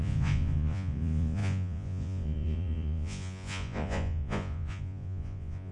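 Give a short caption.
Irregular clicks and knocks of hard plastic and metal, a dozen or so in loose groups, as the panels and screws of a Canon iR2525 photocopier are worked with a screwdriver. A steady low hum lies underneath.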